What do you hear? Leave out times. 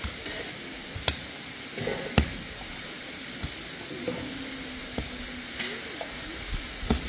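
A pick digging into stony earth.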